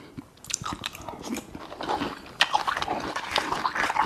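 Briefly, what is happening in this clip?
Close-miked chewing and crunching of food, with irregular bites and wet mouth sounds.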